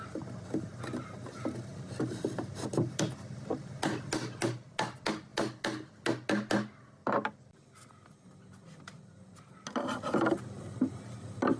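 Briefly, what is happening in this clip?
Repeated sharp wooden knocks and taps, coming in quick runs of several strokes with short pauses between.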